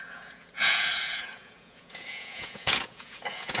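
Close-up movement and handling noise: a short breathy rush of noise about a second in, then two short sharp knocks near the end.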